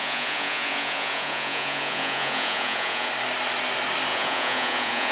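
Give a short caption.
Light pro stock pulling tractor's turbocharged diesel engine running at full throttle under load as it drags the sled, loud and steady.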